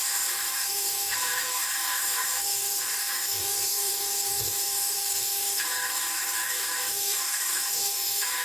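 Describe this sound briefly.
Metal lathe running under power while its cutting tool turns down a metal shaft: a steady whine with cutting noise.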